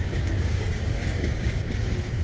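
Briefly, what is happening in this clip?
Tasrail TR-class diesel locomotives hauling a container freight train past close by: a steady low engine rumble and wagons rolling along the track.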